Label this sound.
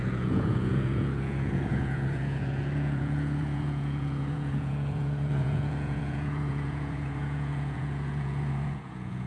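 truck engine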